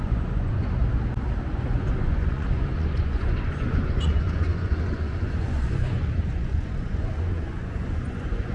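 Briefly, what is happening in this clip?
Street traffic ambience: cars and a motorcycle passing on a city avenue.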